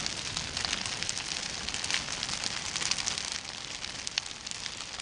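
A big long log fire burning: a steady rush of flame with frequent crackles and pops from the burning logs, and one sharper pop a little past the middle.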